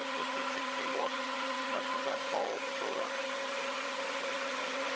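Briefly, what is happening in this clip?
Home-built angle-magnet pulse motor, a Bedini SG-style rotor with copper drive coils, running steadily: a constant hum with a higher steady tone above it and an even hiss over the top.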